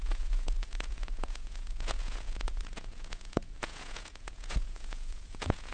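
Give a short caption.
Vinyl LP surface noise in the quiet groove between bands.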